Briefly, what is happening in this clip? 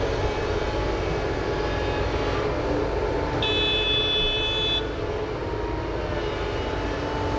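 Doosan DX225LCA hydraulic excavator's diesel engine running steadily under load, its pitch wavering slightly as the hydraulics work the boom and bucket.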